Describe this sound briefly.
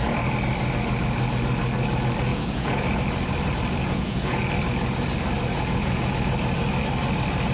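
Fishing boat's engine running steadily with an even low hum.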